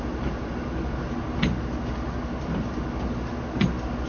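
Steady low rumble of outdoor background noise, with a single sharp click about one and a half seconds in and a short soft sound near the end.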